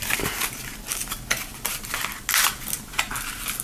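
A small, tight cardboard box being pried open by hand. Its stiff flaps scrape and crackle, with a few sharp clicks, the loudest about two and a half seconds in.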